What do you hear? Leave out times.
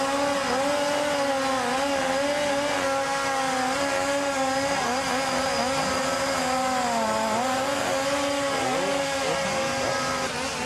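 Several two-stroke chainsaws running and revving up and down while carving wood, their pitches overlapping. The mix of saws changes abruptly a few times.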